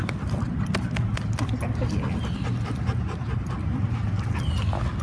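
Dogs panting close by, with scattered light clicks.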